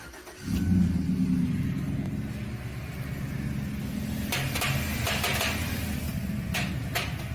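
Car engine starting about half a second in, then running steadily at idle. A series of sharp clicks or knocks joins it about halfway through.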